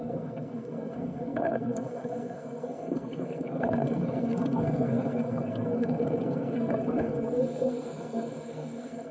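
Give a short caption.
Muffled underwater sound of scuba divers breathing through their regulators.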